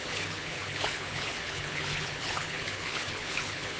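Raw chicken pieces being mixed by hand with ginger-garlic paste in a plastic bowl: a few faint soft wet squelches over a steady low hum and hiss.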